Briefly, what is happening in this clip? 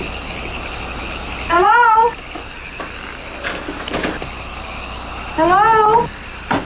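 A quick run of about eight sharp knocks on a pane of glass.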